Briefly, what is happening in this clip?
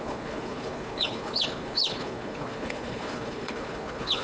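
Newly hatched chicken chick peeping in short, high chirps.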